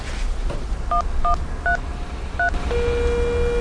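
Mobile phone keypad beeping as a number is dialled: four short two-tone key presses, then a steady tone about a second long near the end.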